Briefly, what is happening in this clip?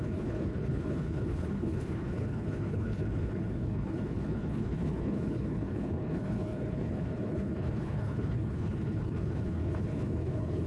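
Airbus A220's Pratt & Whitney geared turbofans and landing-gear rumble heard from inside the cabin as the airliner rolls on the ground. A steady low rumble with a thin, even engine whine on top, and no change in loudness.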